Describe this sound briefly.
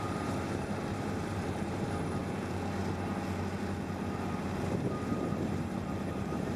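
Crawler dozer's diesel engine running steadily and loudly.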